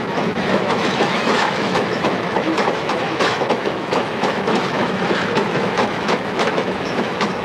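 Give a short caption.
Vintage passenger cars rolling past on the track, their wheels clicking steadily over the rail joints in a continuous clickety-clack with running rumble.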